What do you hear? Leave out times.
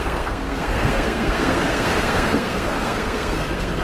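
Baltic Sea surf washing onto the beach: a steady rushing hiss that swells a couple of times, with wind rumbling on the microphone.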